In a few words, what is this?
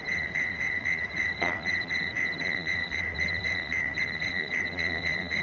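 frog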